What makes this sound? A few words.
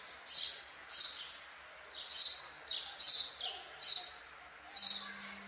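house sparrow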